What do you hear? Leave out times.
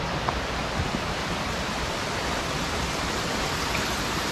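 Steady, even rush of a flowing mountain stream.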